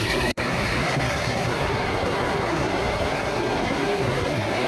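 Outdoor background of wind on the microphone and a low rumble of vehicles, with a faint steady hum from about two seconds in.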